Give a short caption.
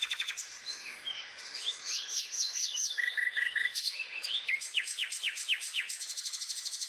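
Birds singing and chirping loudly.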